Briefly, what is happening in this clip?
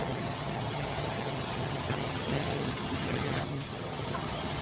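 Fish fillets sizzling on a hot flat-top griddle: a steady frying hiss, with a low steady hum underneath.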